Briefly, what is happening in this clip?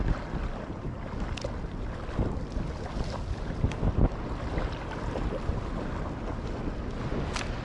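Wind buffeting the microphone over water sloshing around a small boat, with scattered knocks.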